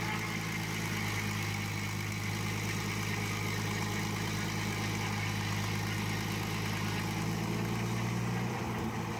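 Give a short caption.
Engine-driven circular sawmill cutting through a log. The power unit's engine runs steadily under load.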